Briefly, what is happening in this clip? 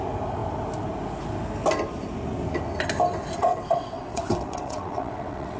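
Scattered metallic clinks and knocks as a slide hammer is handled and brought to the transmission's extension housing seal.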